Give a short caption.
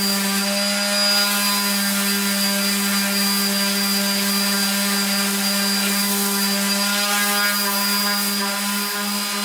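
Hilti WFO 280 belt sander running at a steady pitch, a wooden knife handle held on its moving belt being sanded smooth.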